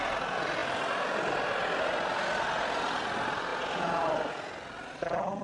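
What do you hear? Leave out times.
After a brief near silence, a person's voice makes two drawn-out sounds.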